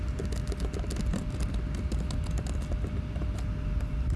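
Typing on a computer keyboard: a quick, irregular run of quiet keystrokes as a name is typed in.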